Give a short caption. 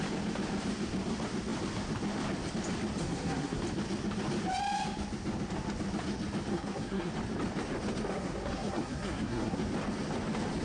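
BR Standard class 4 tank locomotive 80002 hauling its train, heard from a carriage window: a steady rumble and rush of wheels on rails and wind.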